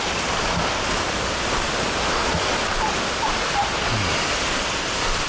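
Small surf washing onto a sandy shore as a steady hiss of waves, with wind on the microphone and a few short low bumps.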